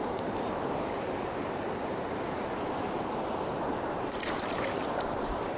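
River current flowing, a steady even rush of water. Two short sharp clicks come about four and a half seconds in.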